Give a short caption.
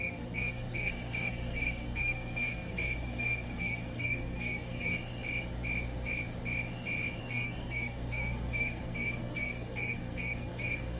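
Male snowy tree cricket (Oecanthus fultoni) calling by rubbing its raised forewings.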